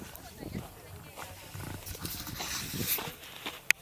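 People's voices talking indistinctly, with two sharp clicks near the end as a hand reaches to the camera.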